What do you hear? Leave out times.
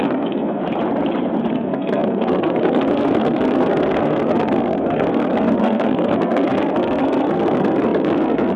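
Roar of the Atlas V rocket climbing away after liftoff, heard from miles off.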